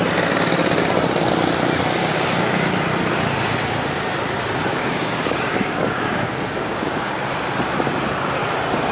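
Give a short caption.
Road traffic passing, cars and motorbikes swelling and fading by turns, mixed with the distant engine noise of an approaching jet airliner on final approach.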